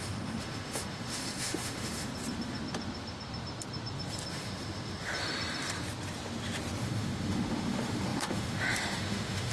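Light clicks and taps with short rustles from gloved hands working a plastic duckbill clip off a Ford fuel filter's line fitting. The clicks are scattered and irregular, and the louder one comes near the end.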